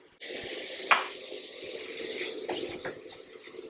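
A spoonful of water hitting a hot nonstick pan of sugared strawberries, starting a sudden sizzle about half a second in. A spatula then stirs the fruit, with a few knocks against the pan, the first the sharpest.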